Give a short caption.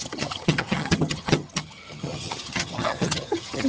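A hooked dorado being fought at the boat's side: irregular sharp knocks and splashing as the fish thrashes at the surface, together with rod and reel handling.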